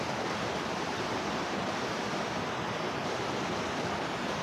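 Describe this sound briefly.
Steady, unbroken rush of running or falling water.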